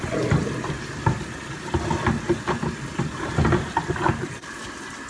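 Dishes being washed by hand at a kitchen sink: a plastic blender jar and other dishware knocking and clattering irregularly, with water splashing, the clatter thinning out near the end.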